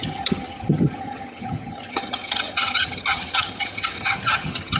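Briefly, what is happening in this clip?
Bicycle being ridden over pavement: a few sharp clicks early on.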